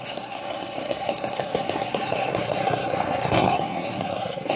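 Two-stroke chainsaw idling after coming off the throttle, its firing uneven. There is a brief louder burst about three and a half seconds in, and the engine starts winding down at the very end.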